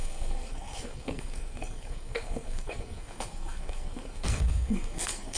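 Close-miked biting and chewing of a crusty, sesame-coated baked pastry: a sharp bite right at the start, then scattered small crackles and mouth sounds as it is chewed.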